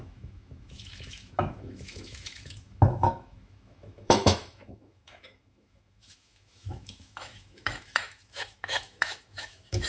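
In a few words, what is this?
stirring pot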